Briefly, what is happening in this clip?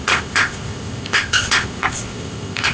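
Squeaky plush dog toy squeaking in quick bursts as a Shih Tzu puppy bites and shakes it. The squeaks come in several clusters of short, same-pitched squeaks, with quieter stretches between.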